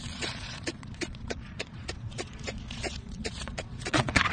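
Quick footsteps slapping on a concrete road, about four sharp steps a second, with a louder scuffing rustle near the end.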